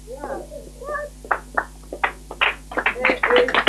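Scattered hand claps begin about one and a half seconds in and thicken into quiet applause toward the end, over faint distant voices.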